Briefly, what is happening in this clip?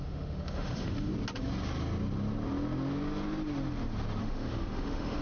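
Audi A8L's 6.0-litre W12 engine accelerating, heard from inside the cabin, its pitch rising and falling through the gears.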